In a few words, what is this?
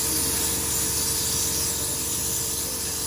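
hiss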